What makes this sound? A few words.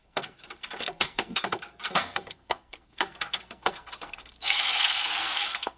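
power ratchet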